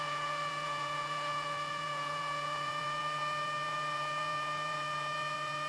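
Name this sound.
intercom hum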